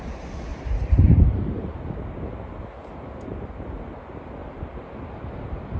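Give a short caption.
Wind buffeting the microphone in uneven gusts, a low rumbling roar that surges and drops.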